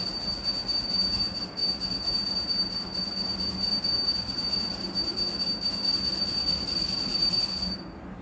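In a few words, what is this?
ringing tone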